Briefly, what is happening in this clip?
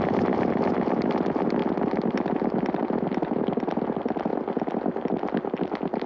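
Dense, steady clatter of many overlapping footsteps layered into a crackling wash of sharp taps.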